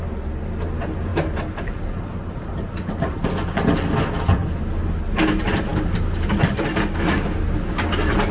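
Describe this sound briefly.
Heavy excavator's diesel engine running steadily under work.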